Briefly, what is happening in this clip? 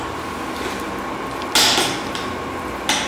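A spoon knocking and scraping against a metal pot while sticky filling mixture is scooped out. There are three clanks.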